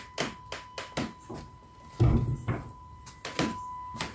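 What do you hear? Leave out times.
Scattered soft knocks and thumps at irregular intervals.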